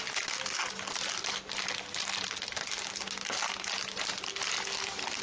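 Clear plastic bags crinkling and rustling continuously as the figure's wrapped pieces are handled and opened.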